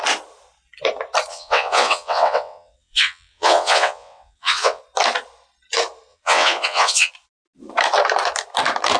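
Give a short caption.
Thin clear plastic packaging tray crinkling and crackling as it is handled.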